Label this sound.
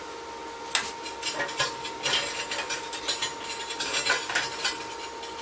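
arc welder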